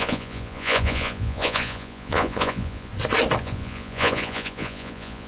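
Scissors snipping through thin white card, a string of quiet separate cuts about one a second.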